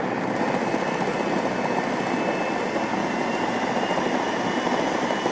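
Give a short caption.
Electric food processor motor running steadily, its blade mixing bread flour and sourdough starter into a rustic bread dough as liquid is poured down the feed tube.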